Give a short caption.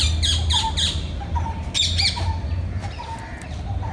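Birds calling in the trees.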